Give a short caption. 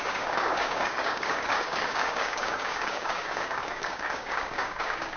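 A group of people applauding, many hands clapping together steadily.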